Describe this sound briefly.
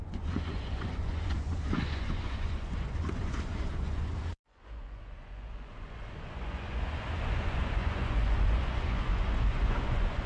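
Wind rumbling on the microphone over a steady outdoor rush of noise.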